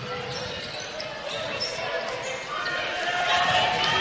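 Basketball gym ambience during live play: a basketball bouncing on the hardwood floor under a steady crowd murmur, with voices rising in the last second.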